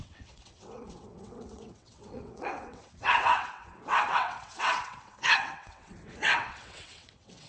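A dog barking: a series of about six barks roughly a second apart, starting about two and a half seconds in.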